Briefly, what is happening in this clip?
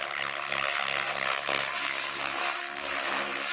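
SAB RAW 700 electric RC helicopter, with a brushless motor, flying 3D aerobatics.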